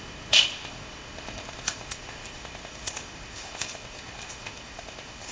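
Light metallic clicks and ticks from a hand-turned T-handle tap wrench driving the special installer tap through a thread insert in an engine block's main-cap bolt hole, with one sharp click about half a second in. The tap expands the bottom threads of the insert to lock it in the block.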